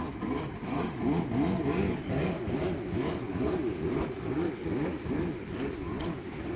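Jet ski engine running, its pitch wavering up and down quickly over and over.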